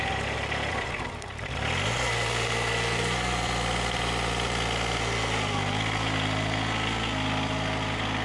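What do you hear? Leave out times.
Compact farm tractor's engine running under load as its front loader bucket scrapes and levels soil.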